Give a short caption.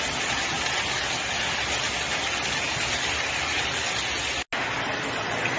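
Model trains running on a layout's track: a steady rolling hiss of small wheels and motors.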